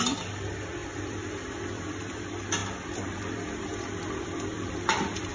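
Electric churner motor running steadily in a clay pot of cream, churning it into butter, with the cream sloshing and a couple of short knocks. The hum starts suddenly just after the beginning.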